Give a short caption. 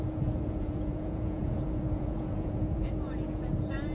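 Kenworth T680 semi-truck's diesel engine and road noise heard from inside the cab at highway speed.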